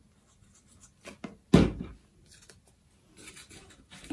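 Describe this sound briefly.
Paper crafting at a tabletop: cut-out paper pieces and a paper plate rustling and rubbing as the pieces are pressed down and glued.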